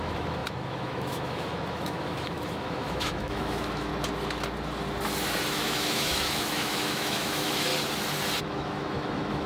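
Fishing boat's engine running steadily, with scattered clicks and knocks as net traps are handled. About four and a half seconds in, a loud hissing rush starts suddenly and cuts off about three seconds later.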